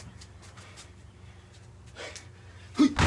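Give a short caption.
Knees and kicks landing on a black vinyl heavy bag.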